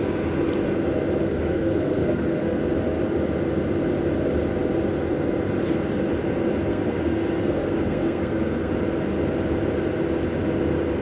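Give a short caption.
Steady mechanical hum of a running machine, constant in pitch and level throughout.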